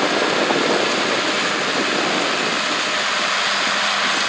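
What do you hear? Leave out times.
John Deere row-crop tractor engines running steadily under load as the tractors pull corn planters.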